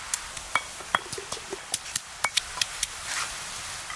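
Garlic cloves being pounded with a stone pestle in a stone mortar: sharp, irregular knocks of stone on stone, about three a second. Near the end comes a brief scrape as the crushed garlic is gathered off the stone.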